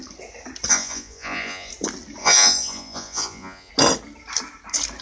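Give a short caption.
Light metallic clinks and taps.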